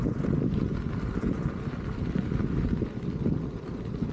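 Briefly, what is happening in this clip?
Wind buffeting the microphone, with a low, steady rumble from an electric unicycle rolling over a gravel path, and a few brief gusts.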